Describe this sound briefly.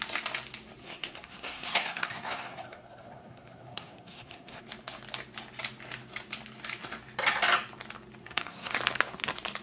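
Boiled chickpeas tipped from a crinkling plastic bag into a Bosch food processor's plastic bowl, with many short rattles, knocks and clatters of the bowl and lid being handled.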